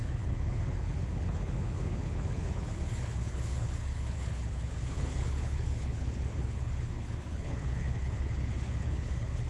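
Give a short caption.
A wooden river passenger boat's engine drones steadily under way, its low hum mixed with the rush of water and wind on the microphone.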